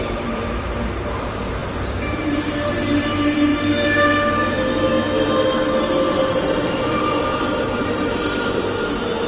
Ville Nouvelle, Tunis, Tunesien - tunis, cathedral, de st vincent de paul
Inside the Church hall. The sound of a choir recording that is being play backed inside and echoes inside the cathedral. At the end the traffic noise from outside slowly creeps into the hall again.
international city scapes - social ambiences and topographic field recordings